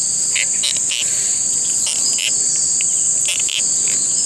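Steady high-pitched insect chorus, with about seven short scratchy sounds in three clusters (around the first second, a little after two seconds, and about three and a half seconds in), which are louder than the chorus.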